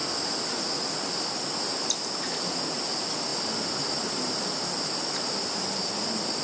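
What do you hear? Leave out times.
Field insects chirring steadily in a continuous high-pitched buzz over a soft even hiss, with a few faint ticks.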